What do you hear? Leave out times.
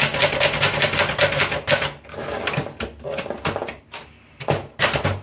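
Vendex 250 manual portable typewriter being typed on.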